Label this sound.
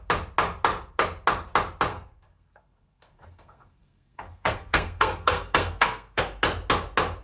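hammer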